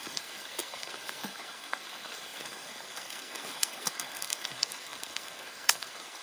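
Steady rain hiss with scattered sharp drop ticks. One louder tick comes about five and a half seconds in.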